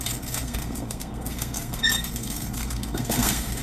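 Aquarium aeration running: a steady low hum under a crackly patter of air bubbles streaming up through the tank water, with a brief high squeak about two seconds in.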